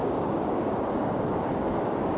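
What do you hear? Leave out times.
Steady rush of wind on the microphone mixed with surf breaking on the shore.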